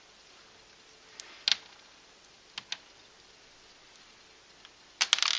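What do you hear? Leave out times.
A handful of light, sharp clicks and taps of small hard objects being handled, scattered and irregular.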